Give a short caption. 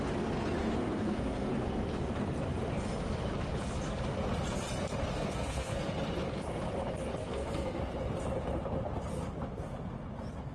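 A diesel passenger train, an EMD F7A locomotive hauling bi-level coaches, approaching and passing.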